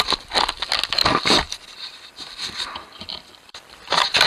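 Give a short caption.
A black bear rubbing against a trail camera, its fur scraping and crackling over the housing and microphone.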